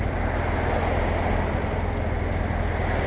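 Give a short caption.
BMW F800GS parallel-twin engine running at road speed, under a steady rush of wind over the microphone.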